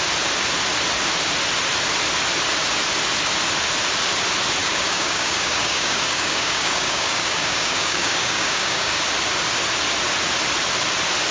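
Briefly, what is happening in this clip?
Water pouring over an overflowing dam spillway and falling into the pool below: a steady rushing.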